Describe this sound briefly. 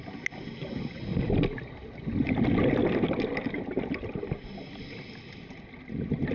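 Scuba diver's regulator underwater.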